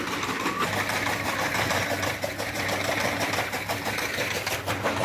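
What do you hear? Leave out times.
A small engine running steadily with a fast, even clatter, growing gradually louder.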